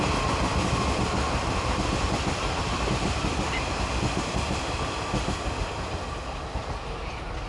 羅東林業文化園區, Luodong Township - Birdsong
Birdsong, Trains traveling through, Traffic Sound
Zoom H6 MS+ Rode NT4